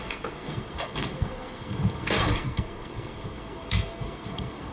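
Fingers handling a Raspberry Pi 400's plastic keyboard case and picking at the rubber cover over its GPIO pins: a brief scrape a little after two seconds in, then two sharp clicks near the end.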